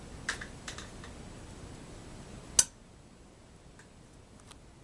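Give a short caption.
Chrome Toastmaster pop-up toaster: a few light clicks from its mechanism.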